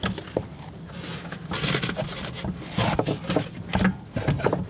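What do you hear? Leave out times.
Scattered knocks, scrapes and rubs of a long steel pry bar against the rear suspension of a BMW 7 Series, as the suspension is levered down to line up the new air shock absorber's bolt.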